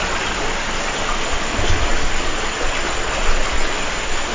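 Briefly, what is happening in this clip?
Water of a small rocky creek rushing and splashing between boulders, a steady dense rush that swells and falls.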